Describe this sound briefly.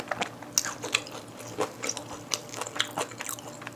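Close-up crunching, biting and chewing of Kyochon Red Combo glazed fried chicken, its crisp coated skin crackling between the teeth.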